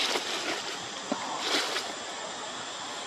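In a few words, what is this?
insects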